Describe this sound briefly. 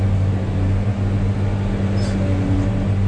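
Diesel engine of a New Holland RG140B motor grader running steadily while it works the road, with a deep hum that holds with only slight shifts in pitch and load.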